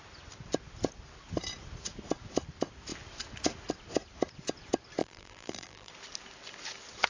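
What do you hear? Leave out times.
Large knife chopping garlic on a wooden log block.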